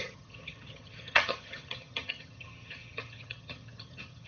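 Close-miked chewing of a mouthful of creamy macaroni and cheese: soft wet mouth clicks and smacks, with one sharper click a little over a second in.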